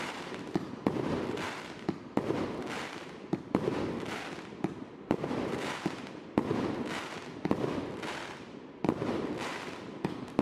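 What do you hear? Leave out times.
A 138-shot consumer fireworks cake with 1.2-inch tubes firing shot after shot.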